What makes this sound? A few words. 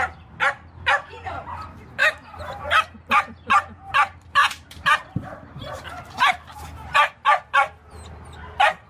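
dog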